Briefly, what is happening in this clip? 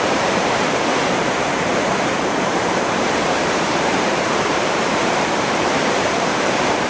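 Latefossen waterfall.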